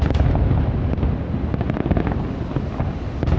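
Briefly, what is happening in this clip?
Aerial firework shells bursting.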